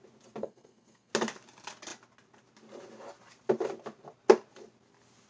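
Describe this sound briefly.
Handling noises of objects being moved about on a desk by hand.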